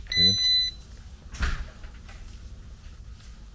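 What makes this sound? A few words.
impact driver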